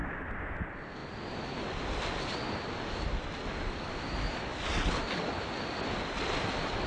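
Whitewater rapids rushing and splashing around a kayak's bow as it runs through the waves, with wind buffeting the microphone. The rush grows fuller and brighter about a second in and eases near the end.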